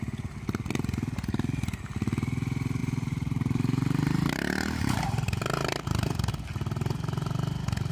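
Trials motorcycle engine running at low revs with throttle blips, revving up about halfway through as the bike climbs the boulder. A few sharp knocks come about half a second in.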